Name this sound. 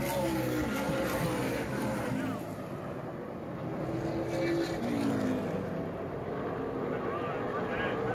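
race car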